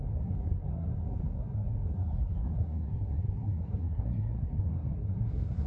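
Steady low rumble heard inside a car driving across a covered bridge's wooden plank deck: tyres running over the boards along with the car's road and engine noise.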